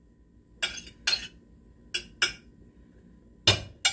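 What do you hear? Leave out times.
A metal fork clinking and scraping against a white Corningware ceramic dish while butter is worked into rice, in a string of short sharp clinks.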